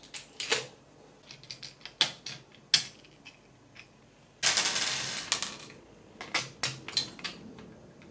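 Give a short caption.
Clicks and light clatters of 3D-printed plastic parts and small metal screws and nuts being handled and set down while an X carriage is taken apart.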